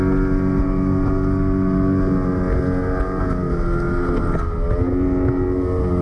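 Yamaha Enduro 40 hp two-stroke outboard motor running at speed, pushing the boat along; its pitch dips slightly a little past halfway, then holds steady.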